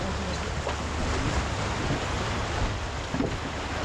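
Wind buffeting the microphone over a steady rush of water along a Farr 280 sportsboat's hull as it sails downwind under spinnaker.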